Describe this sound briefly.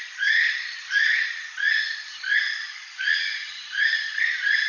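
Keel-billed toucan calling.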